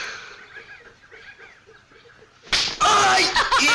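A sharp hand slap about two and a half seconds in, as one player slaps at the other's hands in a hand-slapping game. A woman's loud laughter follows straight after.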